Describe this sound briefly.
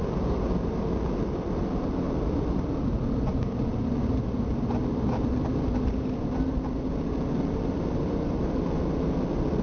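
A vehicle driving along a winding road, heard from on board: a steady mix of engine and tyre noise with no let-up.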